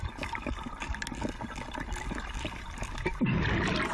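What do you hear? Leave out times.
Scuba diver breathing through a regulator underwater.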